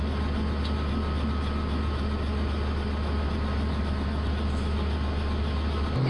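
Helicopter running on the ground, heard from inside the cabin: a loud, steady low drone from the engine and turning rotor that steps up sharply in pitch about six seconds in.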